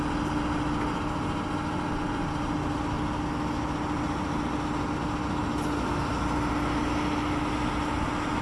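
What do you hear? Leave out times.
An engine idling steadily: an even hum with one steady tone in it.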